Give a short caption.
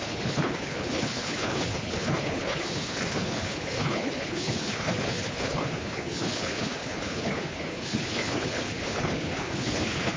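Sejin Tech ST-8A1D rotary pouch packing machine with its multihead computer scale, running and filling pouches of puffed rice.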